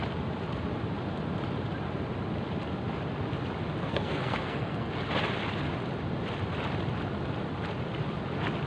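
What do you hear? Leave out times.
Steady wind buffeting the microphone.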